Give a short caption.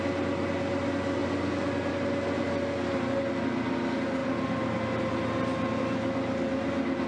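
Hitachi 470 long-reach demolition excavator running steadily under load, its engine and hydraulics giving a droning hum with several held tones.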